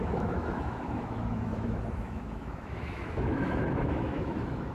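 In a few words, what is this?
road traffic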